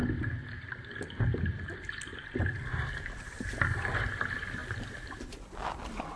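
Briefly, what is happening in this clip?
Water gurgling and sloshing around a diver in an ice hole.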